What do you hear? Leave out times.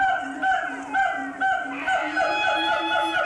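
An animal calling over and over.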